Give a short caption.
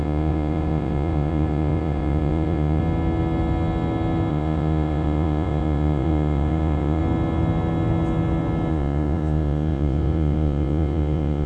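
Cabin noise of a Boeing 737-800 in flight, heard from a window seat beside the wing: the CFM56-7B turbofan engines make a steady drone with several steady humming tones held throughout.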